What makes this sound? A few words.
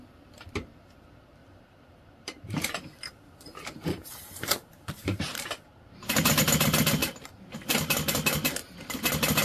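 sewing machine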